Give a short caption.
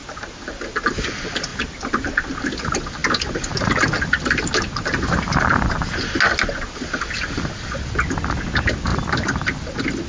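Small water lapping and trickling against a boat hull, with scattered light clicks and ticks from fishing tackle being handled.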